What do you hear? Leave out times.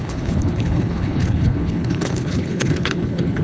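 Cloth rustling against a body-worn microphone, with scattered light clicks and rattles of handling over a steady low rumble.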